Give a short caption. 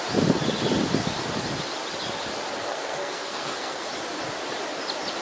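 Steady outdoor background hiss with faint, scattered high bird chirps.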